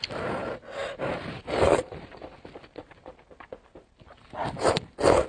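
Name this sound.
slurping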